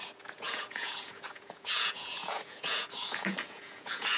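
People panting and breathing hard through the mouth while eating 2x spicy instant noodles, in short noisy bursts mixed with the slurping of noodles; the heavy breathing comes from the burn of the spice.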